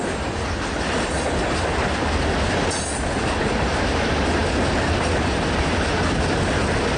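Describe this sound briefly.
Freight train coal cars rolling past at speed: a steady, loud rumble and rattle of steel wheels on rail.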